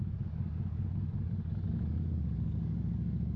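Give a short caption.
Harley-Davidson Street 500's V-twin engine running steadily under way through its aftermarket Vance & Hines exhaust, a low, even exhaust note.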